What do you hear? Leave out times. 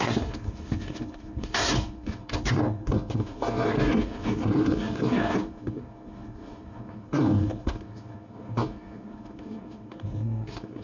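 Cardboard shipping case being opened and its sealed trading-card hobby boxes lifted out and set down: cardboard flaps and boxes rubbing and scraping against each other.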